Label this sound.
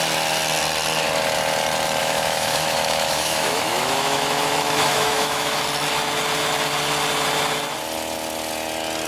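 olive harvester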